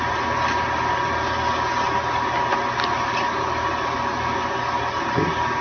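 Light paper handling: a sheet of cover paper faintly rustling and tapping as it is laid and smoothed by hand over a heat-transfer vinyl design on a T-shirt, with a brief louder rustle near the end. Under it runs a steady electrical hum with a thin high whine.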